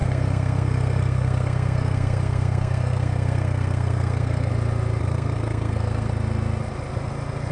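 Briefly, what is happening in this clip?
Yamaha XSR 155's single-cylinder four-stroke engine running as the motorcycle is ridden along the road. The revs drop and pick up again a few times.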